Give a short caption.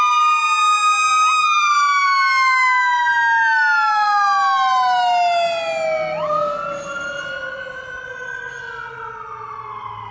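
Pierce fire engine responding under sirens.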